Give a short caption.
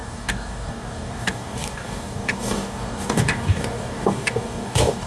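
A bare 3.5-inch floppy drive on a Sinclair QL formatting a disk.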